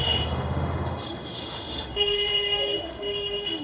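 Street traffic: a vehicle engine running close by for about the first second, then two horn blasts about two seconds in, each under a second long, with a short gap between them.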